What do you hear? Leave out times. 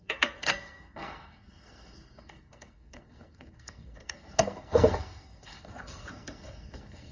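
Hand ratchet and socket tightening the bolts of a turbo diverter valve: scattered ratchet clicks and metal clinks.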